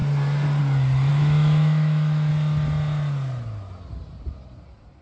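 Mahindra Thar's engine revving hard and held high under heavy throttle as the SUV struggles up a muddy off-road obstacle, then dropping away after about four seconds. A thump comes shortly after.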